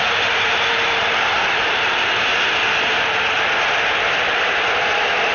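Steady outdoor background noise: an even, high-pitched hiss with no distinct calls or events.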